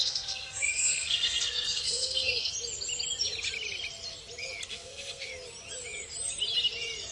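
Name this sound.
birds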